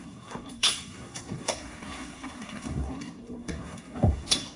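Eating a seafood boil by hand: a few sharp clicks and smacks and some soft thumps, as shells are cracked and food is handled and chewed.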